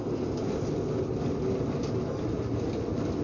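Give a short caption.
Loud, steady rumbling noise, even in level, with no clear rhythm or pitch.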